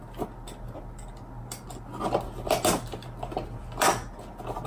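Small hand blade cutting into the tape and seams of a cardboard box, with scratching, light ticks and two sharp clicks about three and four seconds in.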